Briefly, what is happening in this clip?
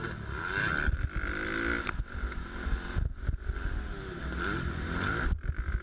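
Dirt bike engine revving, its pitch rising and falling again and again as the bike is ridden hard round a motocross track. Heavy wind buffeting on the helmet-mounted microphone rumbles underneath.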